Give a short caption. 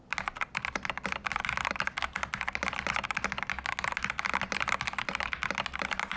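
Fast, continuous typing on a KBD67 Lite R4 custom mechanical keyboard with lubed Gateron KS-3 Milky Yellow linear switches, thick XDA PBT keycaps, and a case dampened with tape and tissue, giving the muted clack described as thocky and creamy.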